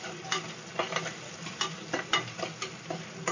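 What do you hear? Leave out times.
Sliced onions, curry leaves and green chillies sizzling in hot oil in an aluminium pressure cooker, stirred with a metal spatula that scrapes and clicks against the pot at irregular moments.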